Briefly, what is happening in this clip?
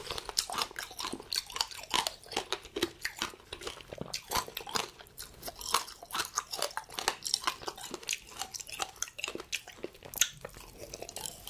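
Close-miked eating of fruit tanghulu: the hard sugar-candy shell cracking and crunching between the teeth, with many sharp crunches in quick succession and chewing between them.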